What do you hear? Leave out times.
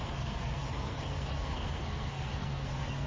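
A flock of American robins calling: scattered short, high chirps.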